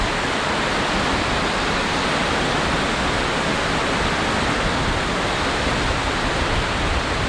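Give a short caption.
Water pouring over a concrete spillway weir and churning in white water below: a steady rushing noise.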